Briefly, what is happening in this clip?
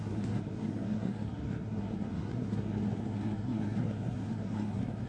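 Diesel railcar's engine running steadily as the train pulls away, heard from inside the train.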